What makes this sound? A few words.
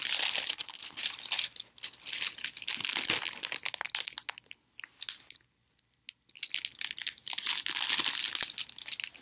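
paper rustling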